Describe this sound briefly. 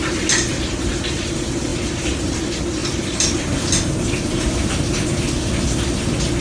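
Coin-operated top-loading washing machine filling with water: a steady low rush.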